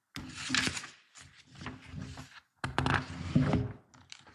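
Paper rustling in several uneven bursts as the pages of a book are turned and handled.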